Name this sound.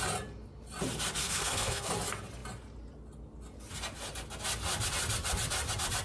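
scrubbing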